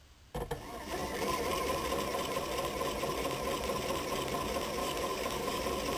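Rhombic-drive Stirling engine starting up suddenly about half a second in and running steadily with a mechanical rattle and a steady hum. It is being driven backwards by its generator running as a motor, so it works as a heat pump warming the top heat exchanger.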